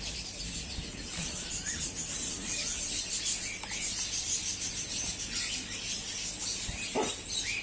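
Small birds chirping on and off over a steady high hiss of outdoor ambience, with one short sharp sound about six and a half seconds in.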